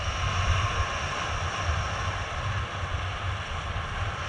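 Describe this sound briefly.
Skis sliding and scraping over packed snow, with wind buffeting the camera microphone in low gusty thumps.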